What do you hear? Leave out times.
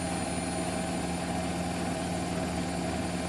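Bosch Classixx 6 front-loading washing machine in a high-speed spin on its 1200 rpm setting.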